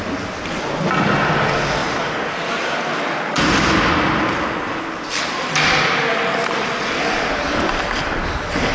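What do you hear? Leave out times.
Ice hockey skates scraping and gliding on the ice.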